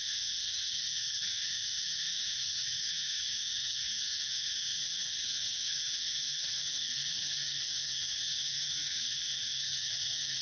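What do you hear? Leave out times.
Steady, high-pitched insect chorus, an unbroken drone with no pauses.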